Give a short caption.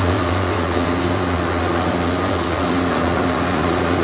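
Gondola lift running: a steady low mechanical hum with an even drone that does not change, starting and stopping abruptly.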